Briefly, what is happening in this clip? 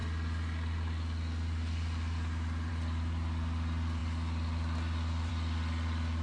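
Tractor engine running steadily.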